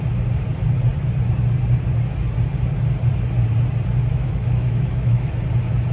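Steady low hum with a faint hiss over it, even throughout, like a fan or electrical background noise.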